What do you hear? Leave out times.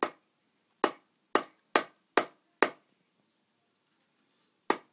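Hammer striking a flathead screwdriver to drive it into a coconut held in a saucepan.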